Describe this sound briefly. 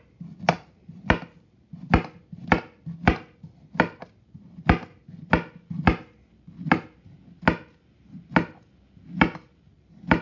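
Knife chopping a banana into pieces.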